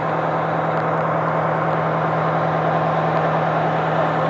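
Fire engine's engine idling, a steady low hum that holds one pitch, with a constant hiss over it.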